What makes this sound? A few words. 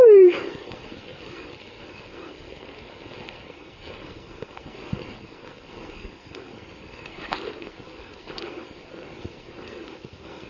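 yell, skis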